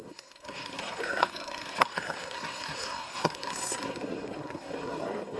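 Mountain bike ridden down a rocky dirt trail, heard from a bike- or helmet-mounted camera: a steady rumble of tyres and frame over loose stones that starts about half a second in, with three sharp knocks as the bike jolts over rocks.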